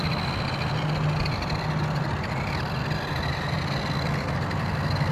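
Steady motor hum with a faint high whine over a haze of outdoor noise.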